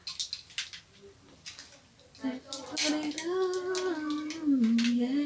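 Small plastic clicks and taps as a ring light is fitted onto its stand's mount, then about halfway in a woman humming a few long held notes that step down in pitch. A sharp click, the loudest sound, comes just as the humming starts.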